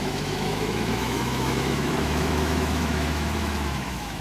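Toyota 4Runner's engine running steadily under load as the truck crawls up a muddy trail, fading about four seconds in as it pulls away.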